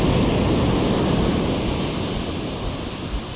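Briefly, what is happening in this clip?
Ocean surf breaking on a sandy beach.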